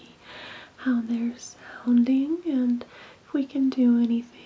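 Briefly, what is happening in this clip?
Only speech: a woman talking softly and continuously.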